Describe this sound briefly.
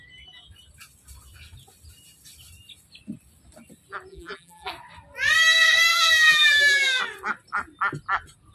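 Domestic fowl calling.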